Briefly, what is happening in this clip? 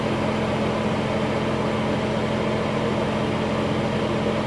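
Steady mechanical hum with a low drone and hiss, like a small fan or motor running, with a few brief clicks and taps.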